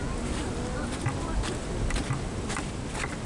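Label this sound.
footsteps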